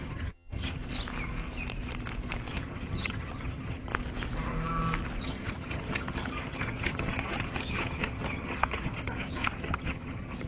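Rabbits chewing and biting green leaves close to the microphone: a quick run of small crunching clicks that grows denser in the second half. The sound cuts out briefly under half a second in.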